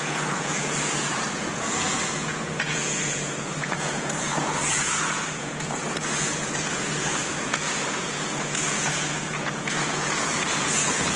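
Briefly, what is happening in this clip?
Ice hockey play: skates scraping and carving on the ice, with sticks and puck clacking now and then and players' voices calling out across the rink.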